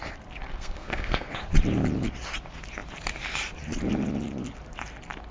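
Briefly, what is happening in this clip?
Kitten eating flaked tuna close to a microphone: quick wet chewing, licking and lip-smacking clicks.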